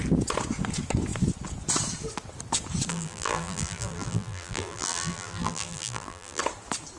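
Tennis ball rally on a hard court: sharp pops of the ball off the strings and its bounces on the court every second or so, some in quick pairs, with shoes scuffing on the court between shots.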